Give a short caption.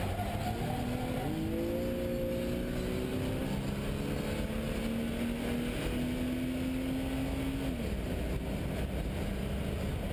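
Jaguar race car's engine heard from inside the cabin, running hard under load with its pitch climbing slowly as speed builds, over steady wind and road noise.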